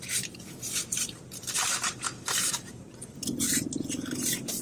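Close-up eating sounds: biting, crunching and chewing fried fast food, with many short sharp clicks from the mouth. A short closed-mouth hum rises over the chewing about three and a half seconds in and lasts about a second.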